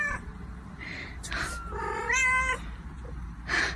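Cat mewing: a few short, high-pitched mews, the longest about two seconds in.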